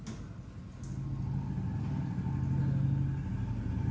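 A steady low hum, like a small motor running, that comes up about a second in and grows louder.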